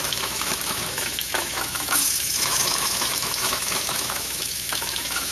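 Butter, olive oil and garlic sizzling in a skillet with freshly added shredded carrots: a steady frying hiss with small crackles, one sharper pop about two seconds in.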